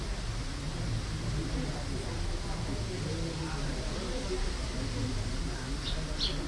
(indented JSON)
{
  "title": "Haaksbergen, Nederland - In the backyard 1",
  "date": "2012-05-26 16:06:00",
  "description": "Birds, wind and neighbours chatting in the backyard of my parents house.\nZoom H2 recorder with SP-TFB-2 binaural microphones.",
  "latitude": "52.16",
  "longitude": "6.73",
  "altitude": "24",
  "timezone": "Europe/Amsterdam"
}